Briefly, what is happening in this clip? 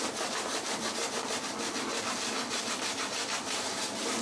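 Shaving brush face-lathering: a steady soft rubbing of the bristles working shaving-soap lather over the cheek and stubble.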